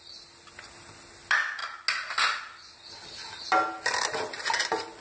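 Wooden spoon stirring and scraping a dry spice mix in a nonstick frying pan, with a few sharp knocks of the spoon against the pan. The knocks start about one and a half seconds in, after a quiet start.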